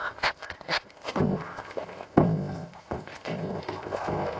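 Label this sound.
canoe paddle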